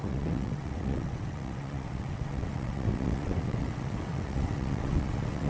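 Wind buffeting the microphone: a steady, gusty low rumble with no clear pitch.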